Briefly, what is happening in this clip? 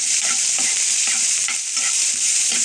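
Sliced onions and green chillies sizzling in hot oil in a nonstick frying pan, stirred so the spatula scrapes across the pan again and again.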